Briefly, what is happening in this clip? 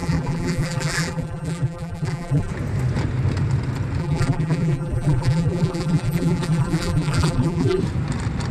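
Road noise inside a moving car's cabin: a steady low rumble of engine and tyres on a rough dirt road, with frequent short knocks and rattles as the car goes over bumps.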